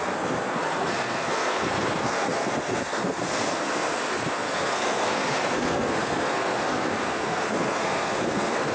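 Sea waves washing in and breaking around rocks on a rocky shoreline, a continuous rush of surf that swells about halfway through as a wave breaks over a boulder. Wind buffets the microphone throughout.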